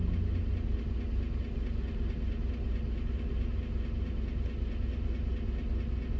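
2015 GMC Sierra's 5.3-litre direct-injection V8 idling steadily while a scan tool runs an injector balance test, in which the engine has a fuel-imbalance fault that points to its injectors.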